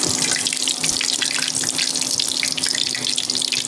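Hot oil sizzling and crackling steadily around thick chana dal fritters deep-frying in a steel kadai, as the golden, fully fried fritters are lifted out with a wire skimmer.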